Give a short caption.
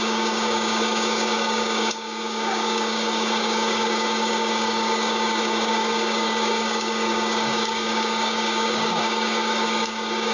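Hot-air popcorn popper running: its fan motor gives a steady hum and the hot air a continuous whoosh.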